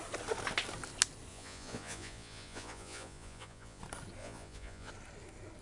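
Light clicks and taps of hands handling a static grass applicator and its crocodile clip over a tabletop, with one sharp click a little under one and a half seconds in.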